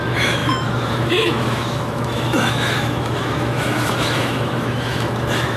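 People breathing hard from exertion while working out, with a few sharp exhalations, over a steady low hum.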